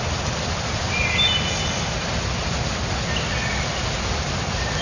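Three faint, short bird calls, about a second in, about three seconds in, and near the end, over a steady low rumble.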